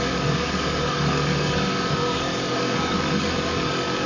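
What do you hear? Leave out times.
Wood lathe running steadily with a constant whine, sandpaper held against the spinning pen blank and hissing on it.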